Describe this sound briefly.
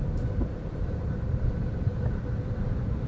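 Steady low rumble of city street noise, vehicles and wind on the microphone.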